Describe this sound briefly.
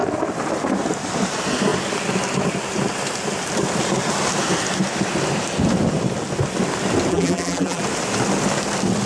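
Heavy rain pouring steadily in a summer heat thunderstorm.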